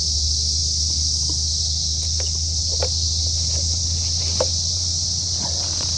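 A continuous high-pitched insect chorus, crickets or similar, holding steady, over a low steady hum. A few light knocks sound now and then as things are handled.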